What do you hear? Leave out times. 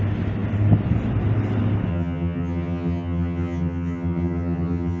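Machinery of the old Niederfinow ship lift running as the trough moves: a steady mechanical rumble and hum.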